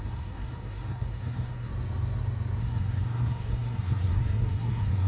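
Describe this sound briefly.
Diesel-led freight train passing.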